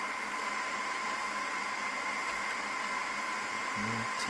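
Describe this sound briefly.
Steady whir of computer cooling fans, with a constant high whine over it, from the running NAS server and nearby machines.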